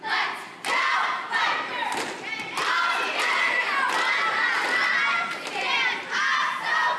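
Cheerleading squad of teenage girls shouting a cheer in unison in short phrases, with thuds in between.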